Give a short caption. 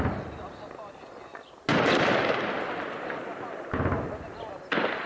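Heavy gunfire and explosions from an armed clash: about a dozen loud, sudden reports at irregular intervals, each trailing off in a long echo.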